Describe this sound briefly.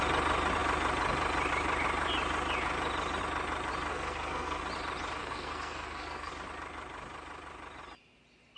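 Small birds chirping in short repeated bursts.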